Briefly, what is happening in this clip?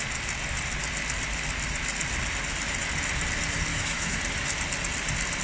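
Typhoon-force wind rushing steadily at a window, with the whir of a wind-powered toy's propeller and pedalling mechanism spinning in the gusts.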